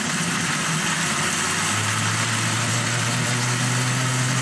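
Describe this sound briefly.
Cadence Robust 1000W blender running on its first, lowest speed, blending soursop pulp and water.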